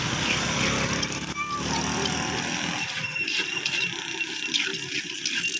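A motor vehicle engine running close by, its low rumble dropping away about three seconds in.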